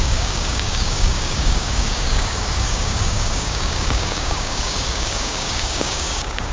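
Outdoor ambience: a steady noisy rumble with a high hiss that cuts off near the end, a few faint bird chirps, and scattered light clicks.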